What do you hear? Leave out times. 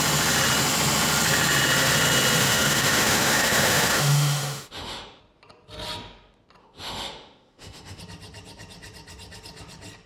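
Belt grinder running with a steady motor hum while its narrow abrasive belt grinds a Damascus steel knife blade.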